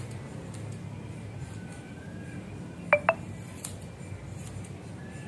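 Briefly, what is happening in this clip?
Steel scissors snipping through a shih tzu's fur, soft and intermittent.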